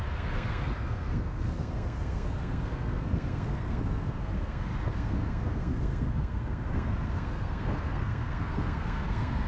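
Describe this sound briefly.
Heavy wind buffeting the microphone of a CSC City Slicker 3.2 kW electric motorbike riding at road speed, with a faint thin whine and a few swells of road noise beneath it.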